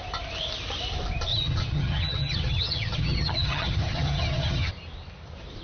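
Chickens clucking in short calls, with small birds chirping, over a low rumble that stops about four and a half seconds in.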